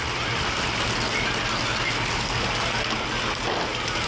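Fishing boat's engine running with a steady low drone under a broad wash of wind and sea noise, with a couple of brief knocks a little past three seconds in.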